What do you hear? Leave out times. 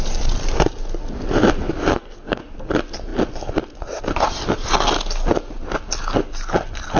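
A person biting and chewing fluffy white freezer-frost ice: a steady run of crisp crunches.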